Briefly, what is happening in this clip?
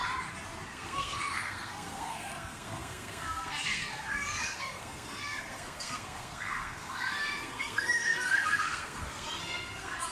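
Many children's voices at once: a continuous hubbub of children playing and calling out.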